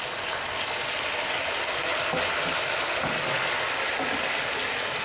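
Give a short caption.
Coconut milk poured into a hot non-stick pan of ghee-fried basmati rice, sizzling steadily and growing a little louder as it spreads. A wooden spatula stirs it.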